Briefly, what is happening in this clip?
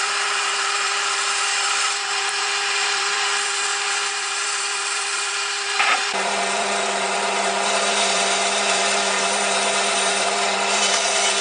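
Bandsaw running steadily with a constant motor hum, its blade cutting through a hardwood board.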